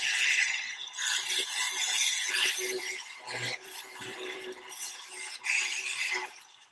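Handheld mini rotary tool running, its bit rubbing and rattling against a small part, with a steady motor whine under an uneven scraping noise; it shuts off about six and a half seconds in.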